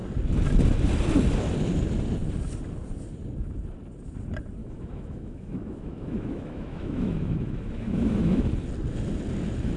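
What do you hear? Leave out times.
Wind of a paraglider's flight rushing over the camera's microphone, swelling and falling in uneven gusts.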